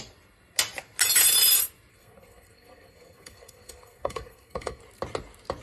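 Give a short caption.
A coated wire whisk beating a thin cream mixture in a nonstick pot.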